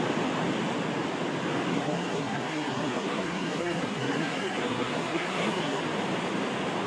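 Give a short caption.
Atlantic surf breaking and washing over rocky granite shore.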